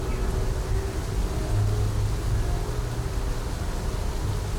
Tempelhofer Feld, Berlin, Deutschland - Sunday morning, wind in poplars
autumn Sunday morning, wind and churchbells
(Sony PCM D50, DPA4060)
Berlin, Germany, 12 October 2014